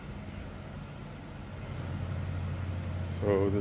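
Steady low hum of background machinery with a light hiss. A short voiced sound from a man comes about three and a half seconds in, and again at the very end.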